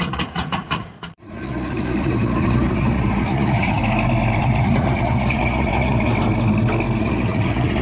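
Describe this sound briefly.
1969 Dodge Charger R/T's 440 big-block V8 revving and pulling away, its pitch rising and falling. After a break comes a stretch of rapid uneven pulses.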